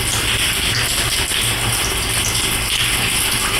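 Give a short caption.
Water dripping and trickling into shallow puddles on a stone floor: a steady running hiss with irregular drips falling throughout.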